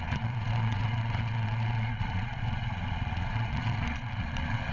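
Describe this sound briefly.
Coleman CT200U mini bike's 196cc single-cylinder engine running at a steady speed under way.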